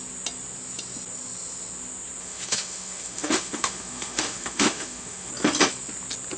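Scattered sharp metallic clinks and knocks, about eight of them, some in quick pairs, mostly in the second half: hand tools being handled while channel locks are fetched. Underneath is a steady high-pitched insect buzz.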